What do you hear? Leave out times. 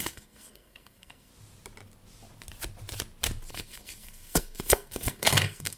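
Tarot cards being handled and laid down on a wooden tabletop.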